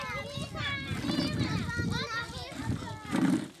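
A crowd of children chattering and calling out over one another, many voices at once.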